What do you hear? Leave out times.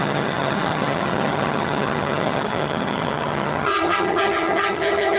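Vintage Brockway heavy trucks driving past one after another, their engines running steadily.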